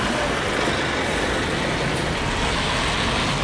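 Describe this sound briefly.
Boeing 787 jet engines on final approach, growing louder as the airliner nears.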